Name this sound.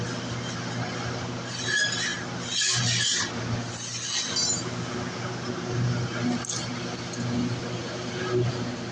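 metal sheet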